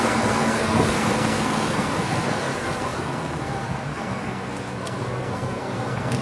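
BMW E46 M3's inline-six heard inside the cabin over tyre and wind noise, running hard at first, then quieter from about two and a half seconds in as the car brakes from about 75 mph to 45 mph for a corner.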